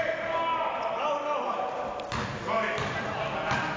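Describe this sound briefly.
Basketball game sounds in a large sports hall: a basketball thudding on the court.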